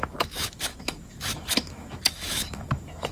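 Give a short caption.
Small kitchen knife cutting through crisp star fruit, faint irregular clicks and crunches as the blade goes through the flesh and the seeds are picked out, with a few brief rustles.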